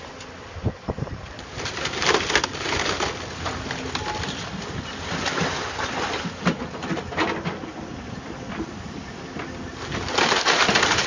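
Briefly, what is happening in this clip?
Hyundai 160LC tracked excavator running steadily while its bucket breaks up and drags through piles of wooden house debris.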